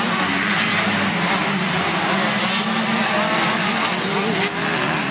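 Motocross bike engines running on the track, several at once, their pitch rising and falling as the riders work the throttle through the corners.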